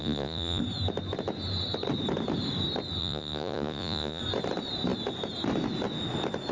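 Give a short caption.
Fireworks display going off in rapid succession: a dense run of bangs and crackles from bursting shells, over a continuous high whistling tone.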